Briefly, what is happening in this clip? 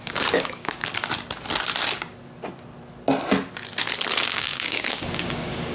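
A spatula scraping and tapping thick matcha sponge batter in a glass bowl, with scattered light clicks.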